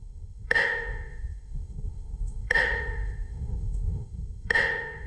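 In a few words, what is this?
ping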